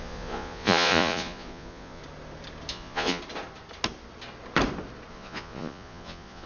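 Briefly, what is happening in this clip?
Clanks, knocks and a scraping rattle from a food truck's metal hinged side panels and latches being worked by hand.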